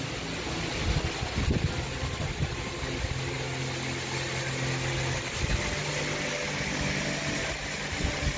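A steady low mechanical hum from machinery running, over a soft constant hiss, with a couple of brief low thumps about one and five seconds in.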